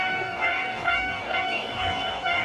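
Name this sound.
crossing bell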